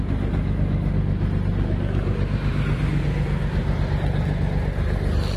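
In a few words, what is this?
truck engine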